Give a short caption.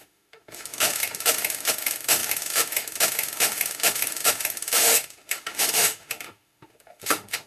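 Marchant XL pinwheel mechanical calculator being hand-cranked: a rapid clatter of gears and pinwheel teeth in several runs of turns, separated by short pauses as the carriage is shifted over, working a division by repeated subtraction and adding back.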